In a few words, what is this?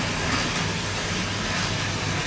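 model train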